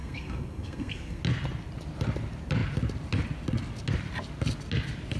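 A basketball being dribbled on a hard outdoor court: about ten sharp bounces at an uneven pace, starting about one and a half seconds in.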